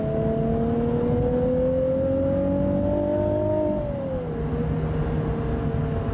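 Car engine and road noise heard from inside the cabin. The engine's whine rises slowly as the car accelerates for about four seconds, then drops back as it eases off and settles to a steady cruise.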